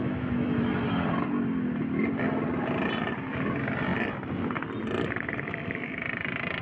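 Honda Supra four-stroke single-cylinder motorcycle engine running steadily under way, with wind rushing over the microphone. Another motorcycle passes close alongside about halfway through.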